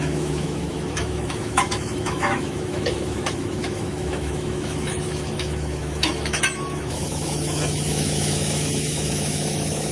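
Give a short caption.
Scattered clinks and knocks of a metal tray and kitchen utensils being handled over a steady mechanical hum.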